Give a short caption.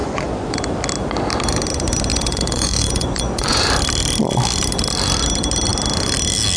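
Spinning feeder reel being cranked as a hooked carp is played in, its gears whirring with rapid fine clicking.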